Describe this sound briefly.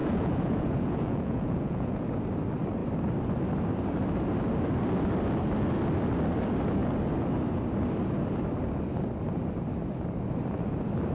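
Airflow rushing over the microphone of a camera mounted on an aircraft in an unpowered glide: a loud, steady rush with no engine note, swelling and easing a few times as the airspeed changes.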